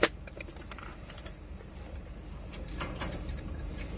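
Handling noises inside a car: one sharp click about a quarter second in, then a few faint clicks and rustles over a low steady rumble.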